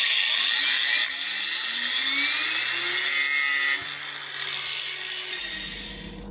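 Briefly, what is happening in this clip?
A small electric motor whirring.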